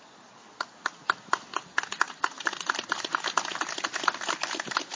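Crowd applauding: the first claps come about half a second in, then quickly thicken into steady, continuous clapping.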